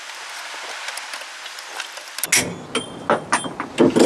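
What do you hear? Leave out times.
Small metal parts and hand tools clinking and clattering as they are handled on a wooden workbench.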